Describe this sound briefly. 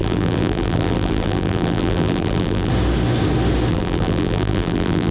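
Boeing B-29 Superfortress's four Wright R-3350 radial engines running steadily on approach to landing, heard inside the cockpit as a loud, even drone with a deep rumble.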